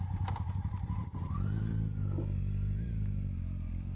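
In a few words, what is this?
motorcycle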